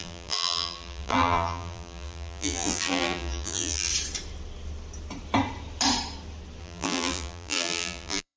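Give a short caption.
Metal spatula clinking and scraping against a kadhai and a steel mixer jar as cooked onion-tomato mixture is scooped across: about a dozen uneven knocks and scrapes.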